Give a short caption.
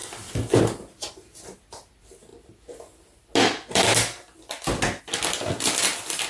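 Irregular crinkling and rustling of material handled close to the microphone.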